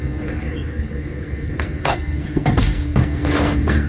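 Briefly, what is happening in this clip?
A click from the 2012 Toyota Prius plug-in's headlight switch stalk being turned. After it comes a steady low hum with a faint steady tone, and a few scattered clicks and knocks.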